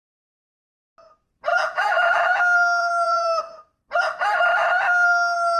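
A rooster crowing twice in a row, each crow a long call of about two seconds.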